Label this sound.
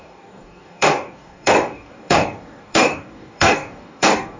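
hammer and anvil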